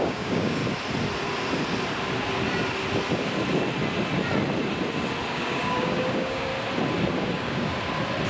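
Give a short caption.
KTX-1 high-speed trainset passing through a station at speed: a steady loud rush of air and wheels rolling on the rails, with a faint whine over it.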